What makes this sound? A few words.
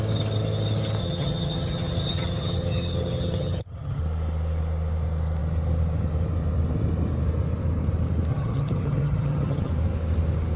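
tractor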